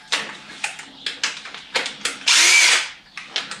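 Cordless drill running a stock motor mount bolt in, one short burst of about half a second, about two and a half seconds in. A few light clicks and taps of metal parts being handled come before it.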